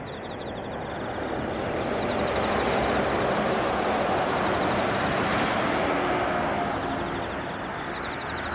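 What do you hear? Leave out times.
Expressway traffic going by.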